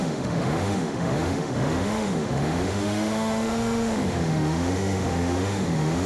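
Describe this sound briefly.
RCGF 55cc two-stroke petrol engine fitted with a ProFlow, running a model plane's propeller and being revved up and down again and again from a fast idle.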